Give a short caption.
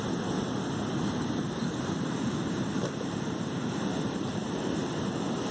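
Surf breaking on the shore close by: a loud, steady rushing noise of waves.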